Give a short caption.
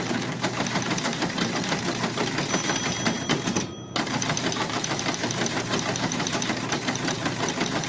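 Typewriter being typed on fast and without letup, the keys striking in a dense clatter.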